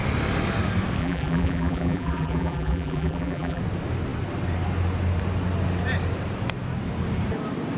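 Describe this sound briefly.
Busy city street ambience: motor traffic running along the road with people's voices around it. The background changes abruptly a few times where separate shots are joined.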